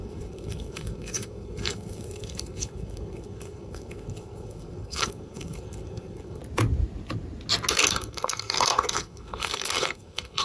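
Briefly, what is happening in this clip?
Thin clear plastic mould tray crinkling and crackling as soft clay is pressed and pulled out of its cells by hand.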